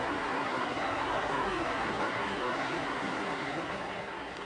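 A train going by at the station, loud and steady, fading away over the last second and a half.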